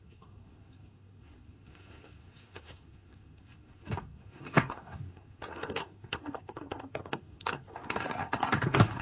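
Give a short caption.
Metal spoons and porcelain coffee cups clinking and knocking as they are handled and set down on a table.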